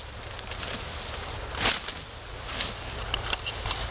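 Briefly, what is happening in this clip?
Loppers cutting through rhododendron twigs and branches: irregular sharp snips and cracks, dozens of them, over continual rustling of leaves and twigs as branches are cut and pulled away.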